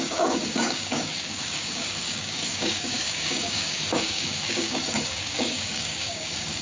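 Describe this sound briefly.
Shredded chicken and onions frying in oil in a metal pan with a steady sizzle.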